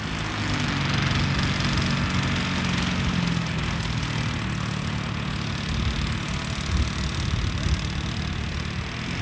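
Engine of a large-scale RC model towplane running steadily on the ground, a low drone with a hiss above it, as it waits to take a glider on tow. A couple of brief low bumps come near the end.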